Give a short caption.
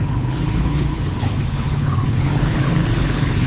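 Busy street ambience: motor vehicle engines running and passing, with people talking.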